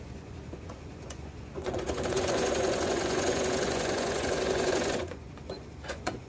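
Janome electric sewing machine stitching a short quarter-inch seam: it starts about one and a half seconds in, runs fast and steady for about three and a half seconds, then stops. A few light clicks follow.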